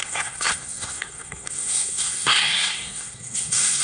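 Scattered light taps and clicks, then two short rustling scuffs: movement close to the microphone, with footsteps and handling noise.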